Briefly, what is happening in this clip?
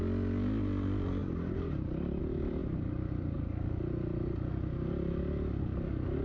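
Dirt bike engine running hard under throttle, revs held mostly steady.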